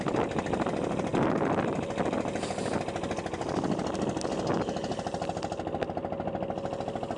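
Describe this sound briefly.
Small wooden fishing boat's engine running steadily under way, a fast, even knocking beat.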